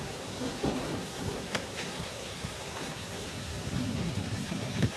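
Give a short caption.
Thunderstorm downburst: strong wind gusts driving heavy rain.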